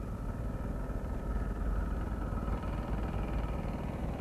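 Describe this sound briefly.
City street traffic heard from a moving bicycle: cars and a motorcycle running close by, over a steady low rumble of wind and road noise.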